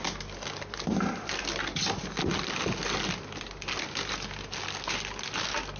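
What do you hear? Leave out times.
Plastic bags crinkling and packing peanuts rustling as bagged parts are lifted out of a cardboard box: irregular crackles.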